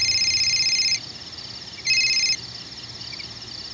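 Crickets trilling at night: a loud, rapidly pulsed high trill that stops about a second in and returns briefly near two seconds, with fainter chirping carrying on underneath.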